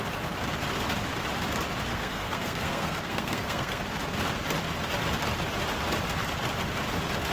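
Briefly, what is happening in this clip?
Rain falling on sheet metal, a dense, steady patter with no let-up.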